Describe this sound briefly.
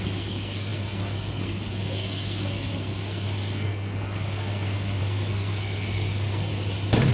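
Steady low hum of running equipment.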